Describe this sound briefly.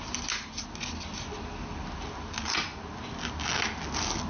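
Notepad paper being handled: pages peeled up and flipped back, giving light rustling and a series of short, crisp paper crackles.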